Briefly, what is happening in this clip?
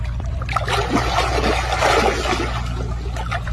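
Water splashing and sloshing as a baby elephant rolls in a shallow pool.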